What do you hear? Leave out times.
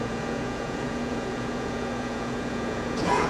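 Brother TC-S2DN-0 CNC drill tap center running with a steady electrical hum and several high whining tones.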